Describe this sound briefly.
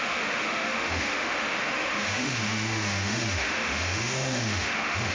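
Vacuum-cleaner turbine motors of a homemade central vacuum running at speed, a loud rush of air with a steady whine, here at only half power.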